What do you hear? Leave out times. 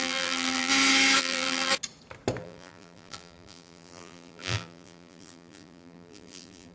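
Dremel rotary tool in a router base, running a small router bit to cut a shallow groove in wood for a brass inlay.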